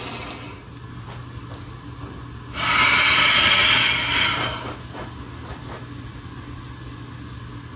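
A person's long audible breath, a smooth hiss lasting about two seconds, about two and a half seconds in. Otherwise there is a low steady hum with a few faint knocks.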